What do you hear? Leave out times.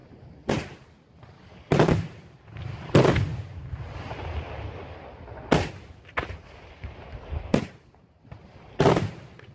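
Daytime aerial firework shells bursting overhead in over a dozen sharp, loud bangs at uneven spacing, each trailing off in an echo. They are smoke-and-report shells, seen only as white puffs in the daylight sky.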